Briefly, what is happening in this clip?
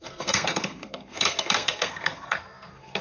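Marbles rolling and clattering through a plastic block marble run: sharp clacks and rattles in separate bursts as they drop between pieces.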